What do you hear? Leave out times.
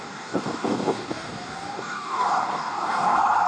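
Police car siren close by: a few faint falling chirps.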